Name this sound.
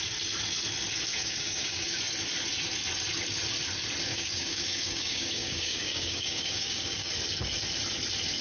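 running water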